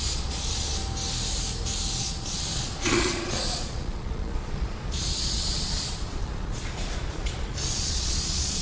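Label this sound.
spray can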